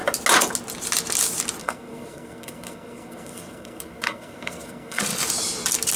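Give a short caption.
Foil wrappers of SPX hockey card packs crinkling and tearing as the packs are ripped open, in several bursts.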